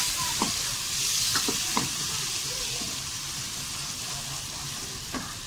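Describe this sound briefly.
Sliced onions and ginger-garlic paste sizzling in hot ghee in an aluminium wok, stirred with a wooden spoon that knocks against the pan several times.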